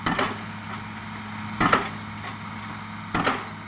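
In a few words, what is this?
pile driver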